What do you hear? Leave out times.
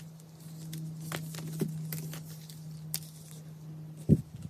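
A leather crossbody strap being handled: light rubbing and rustling of the leather, with scattered sharp clicks from its metal buckle and snap-hook clips.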